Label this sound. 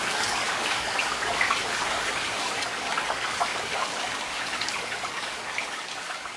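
rain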